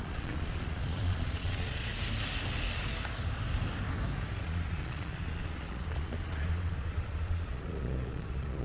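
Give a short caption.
Wet city street in rain.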